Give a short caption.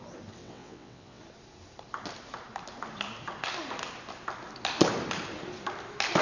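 Table tennis rally.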